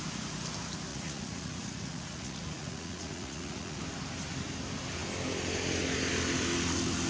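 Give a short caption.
Background road traffic.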